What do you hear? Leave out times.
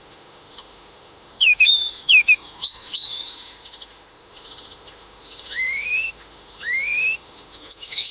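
Birds chirping and singing: a varied run of short chirps, rising whistled notes and quick trills with brief pauses between.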